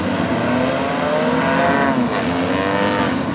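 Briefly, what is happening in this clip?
Several car engines revving up and down together as skid-plate cars slide around the asphalt track, with a noisy scraping haze underneath from metal skid plates sparking on the pavement.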